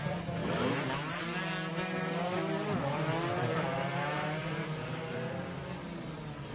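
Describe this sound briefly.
Two-stroke 116 cc road-race underbone motorcycles revving hard as they pass one after another. Several engines overlap, their pitch sweeping up as they accelerate and falling away as each goes by.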